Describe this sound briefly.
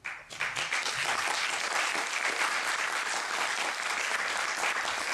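Audience applauding. A few scattered claps start it.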